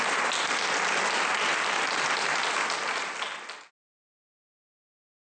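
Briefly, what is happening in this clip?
Seated audience applauding steadily after a speech.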